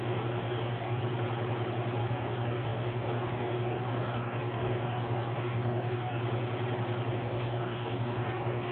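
Domestic cat purring steadily at close range, a continuous low rumble with a fast flutter.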